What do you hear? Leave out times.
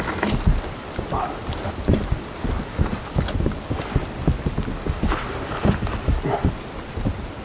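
Boots stepping and shuffling on rocky ground: an irregular series of soft knocks and scuffs.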